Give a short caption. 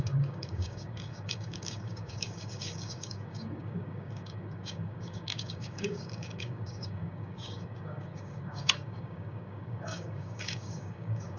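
Origami paper being folded and creased by hand: faint, scattered crinkling, scraping and small clicks of paper, over a low steady hum.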